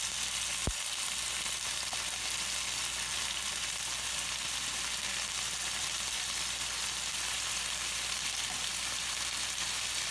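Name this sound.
frying food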